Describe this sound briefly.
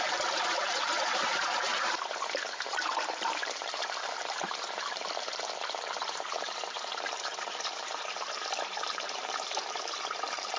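Water splashing and trickling in a shallow stream pool.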